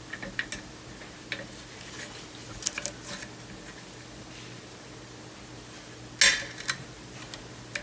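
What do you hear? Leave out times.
Scattered sharp metallic clicks and ticks of a steel lock pick working the pins inside a Zeiss Ikon TK5 cylinder as its standard pins are set.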